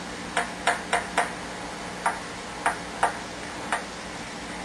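Chalk tapping and scraping against a chalkboard with each stroke of handwriting: a string of sharp, irregular clicks, about eight in all, over a low steady hum.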